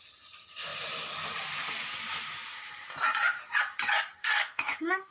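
Hot oil and sautéed onion and tomato sizzling sharply as cooked, mashed moong dal is poured into the kadai. The sizzle starts suddenly about a second in and dies away, followed by clinks and scrapes of a spoon and the aluminium pot against the kadai as the dal is scraped out.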